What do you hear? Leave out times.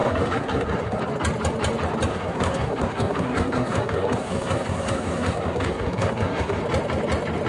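Small boat's engine running steadily, its strokes heard as a fast, even beat.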